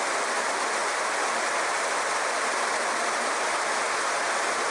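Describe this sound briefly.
Kadıoğlu Nutmec 180E green-walnut hulling machine running with a batch of walnuts churning in its drum, giving a steady rushing noise.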